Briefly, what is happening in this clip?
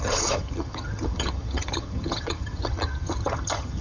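Close-miked eating: crisp crunching and wet chewing of fried noodles and raw cucumber slices, in many short bites.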